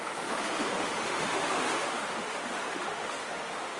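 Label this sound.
sea waves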